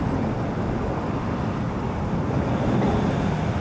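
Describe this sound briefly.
Steady city street traffic noise, with a few vehicles swelling and fading as they pass.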